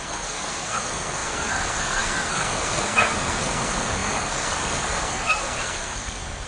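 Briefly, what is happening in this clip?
Small waves washing onto a sandy beach, a steady hiss of surf, with a few short, faint bird calls over it.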